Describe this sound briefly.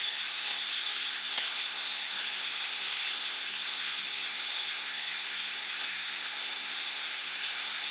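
Battery-powered automatic can opener running around a can: a steady motor whir with a few sharp clicks.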